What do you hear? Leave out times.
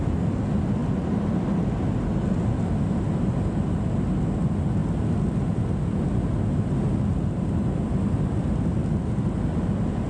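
Boeing 737-800 cabin noise on final approach: a loud, steady rush of airflow and CFM56-7B engine noise heard at a window seat over the wing.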